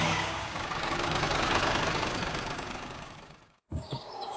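Tractor engine running, fading away over about three seconds until it cuts out to silence; a sudden low thump comes near the end.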